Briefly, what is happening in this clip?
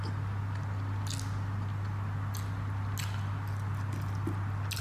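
Close-up eating by hand: a person chewing soft food (chana dal and paneer curry) with wet mouth sounds, and fingers squishing food on a plate. Many small irregular clicks run over a steady low hum.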